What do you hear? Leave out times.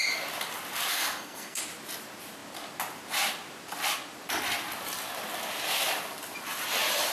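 Long-handled notched metal spreader scraping through carpet adhesive on a cement floor.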